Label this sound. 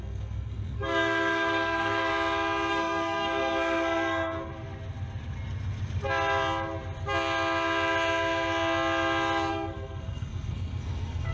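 train horn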